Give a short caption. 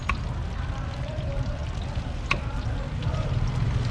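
Market ambience: faint background chatter and scattered sharp clicks and knocks over a steady low rumble.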